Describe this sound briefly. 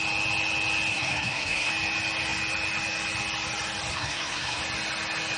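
Dremel-type rotary tool spinning a milling bit through a flex-shaft extension mounted on a 3D printer's head, a steady whine with a low hum, as the cutter is lowered very slowly into corrugated plastic sheet.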